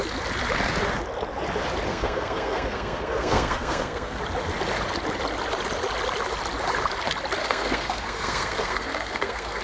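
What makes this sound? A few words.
river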